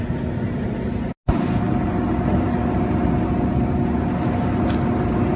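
An engine running steadily, a low rumble with a constant hum, with the sound cutting out completely for an instant about one and a half seconds in.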